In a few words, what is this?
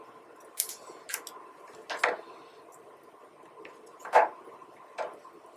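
cable tie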